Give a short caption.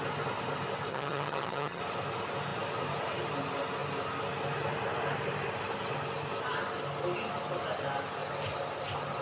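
Fan oven running, its convection fan giving a steady mechanical hum while food bakes inside.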